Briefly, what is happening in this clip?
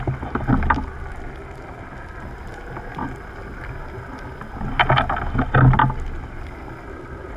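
Underwater noise picked up through a camera housing.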